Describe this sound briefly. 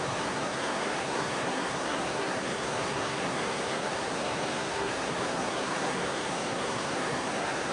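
River water rushing over rocks and low stone dams: a steady, even rush of water.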